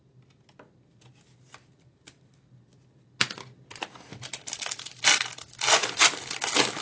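A foil trading-card pack wrapper being torn open and crinkled. It starts with a sharp rip about three seconds in and goes on as dense crinkling for about four seconds. Before that there are only faint ticks of cards being handled.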